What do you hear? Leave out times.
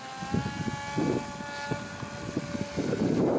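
Giant-scale radio-controlled Cessna 170 model taxiing on grass.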